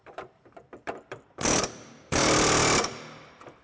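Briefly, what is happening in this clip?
Scattered clicks and knocks of hand tools on the engine's fan and shroud.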